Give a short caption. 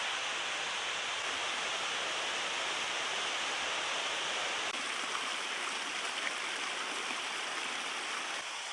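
Rushing water of a small mountain waterfall and stream, a steady splashing rush that shifts in level a few times.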